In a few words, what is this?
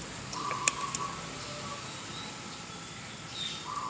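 chicken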